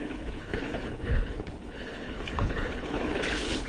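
Propain Rage 3 CF downhill mountain bike riding over rough, wet trail: a steady low rumble from the tyres and frame, with rattling and clicking from the bike's mechanical parts, and a brief rush of noise near the end.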